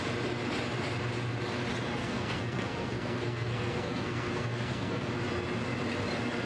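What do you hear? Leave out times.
Double-stack container train's well cars rolling past: a steady rumble of steel wheels on rail, with a humming tone running under it.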